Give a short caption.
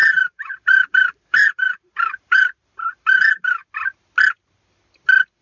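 Wing setter duck whistle blown in a long run of short, chirping whistle notes, some in quick pairs, imitating the call of a pintail drake.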